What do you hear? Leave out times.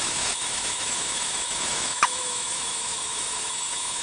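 Wood lathe spinning a resin-and-acorn-cap piece while a sanding stick loaded with abrasive paste is worked against it.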